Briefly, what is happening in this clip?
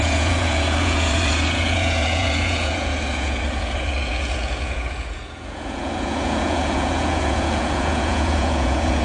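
Leitner LH500 snow groomer's MAN D2866 six-cylinder diesel working under load while pushing chopped maize silage: a steady low engine drone with a higher whine that climbs and dips in pitch.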